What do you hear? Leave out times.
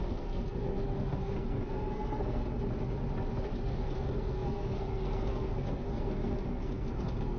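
Bobcat T650 compact track loader's diesel engine running steadily at working revs, heard from inside the cab as the machine drives across gravel: a loud, even drone with a steady whine on top.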